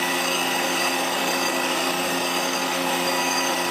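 1994 Makino A-77 horizontal machining center's 40 hp spindle spinning free with no cut, a steady, unchanging whine of several tones over an even machine hum.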